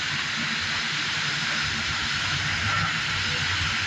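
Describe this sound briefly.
Heavy rain and wind of a thunderstorm, a steady hiss with a couple of brief ticks.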